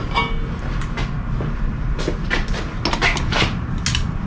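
Short clicks, scrapes and knocks of a hand tool being worked against the rubber hangers and metal mounts of a car's muffler to pop the hangers off, over a steady low hum.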